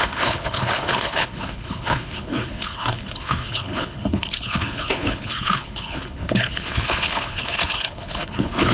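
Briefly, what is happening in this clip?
Close-miked crunching of shaved ice being chewed: a dense run of crisp crunches and crackles.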